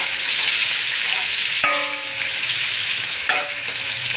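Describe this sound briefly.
Chopped onion and browned garlic frying in hot oil in a steel wok, a steady loud sizzle. A metal spatula stirs them, scraping and clinking against the wok several times with brief metallic rings.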